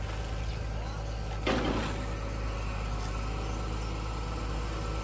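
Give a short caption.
Steady hum of a construction machine's engine running at a constant idle-like pace.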